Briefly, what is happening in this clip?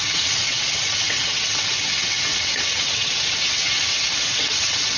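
Pigeon pieces rubbed with salt and turmeric sizzling steadily in hot oil in a frying pan. A metal spatula stirs and scrapes now and then.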